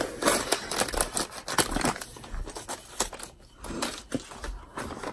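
Plastic poly mailer bag crinkling and rustling as it is torn open, in irregular crackles.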